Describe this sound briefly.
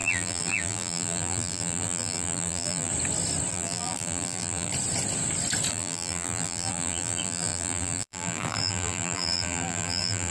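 Insects calling in the open.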